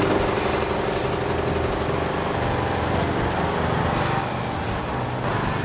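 Ride-on lawn tractor's petrol engine running steadily, just started with the ignition key.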